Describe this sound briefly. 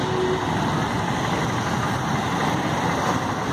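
A motor vehicle's engine running steadily under road and wind noise, as from a vehicle driving along a road.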